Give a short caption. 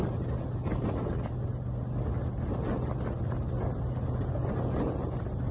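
Motorcycle engine running steadily at highway cruising speed, with a constant low drone and wind rushing over the microphone.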